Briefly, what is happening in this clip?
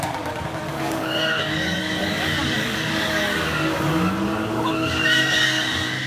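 Cars drifting on asphalt: engines revving up and down hard while tyres squeal in long stretches.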